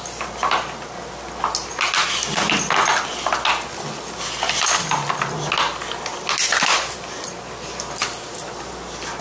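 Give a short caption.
Two Boxer dogs play-fighting over a plush toy: scattered sharp clicks and knocks throughout, with a few short, low growls.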